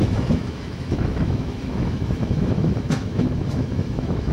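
Regional passenger train running on the rails, heard from an open carriage window: a steady wheel rumble with a few sharp clicks as the wheels pass over rail joints and points, the clearest about three seconds in and another near the end.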